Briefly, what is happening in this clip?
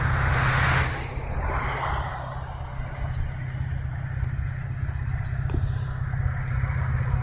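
EMD diesel-electric freight locomotives approaching, their engines giving a steady low drone that grows gradually louder.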